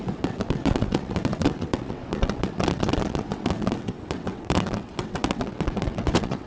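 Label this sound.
fireworks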